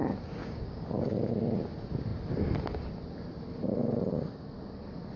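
Jack Russell terrier growling in four short bursts while it digs its head into a duvet.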